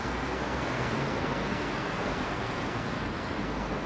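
Steady street traffic noise: a continuous wash of passing cars with a low rumble and no distinct events.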